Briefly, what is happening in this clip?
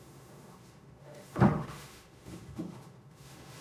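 Cardboard packaging and a plastic-wrapped machine being handled.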